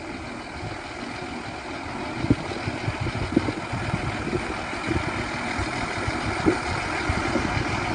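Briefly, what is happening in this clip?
Irish Rail 22000 class diesel multiple unit moving slowly past, its underfloor diesel engines running and growing steadily louder as it draws nearer. Now and then a sharp clack of wheels over rail joints stands out.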